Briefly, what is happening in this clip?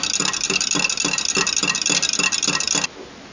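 Eggs knocked against the rim of a glass measuring jug, sharp knocks in pairs.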